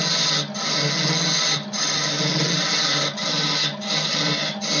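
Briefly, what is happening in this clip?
Wood lathe motor humming steadily while a hand-held chisel shaves a spinning wooden blank, a dry scraping, rasping cut.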